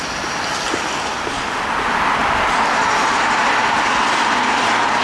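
Road traffic noise, with a motor vehicle's tyres and engine growing louder as it passes close by near the end.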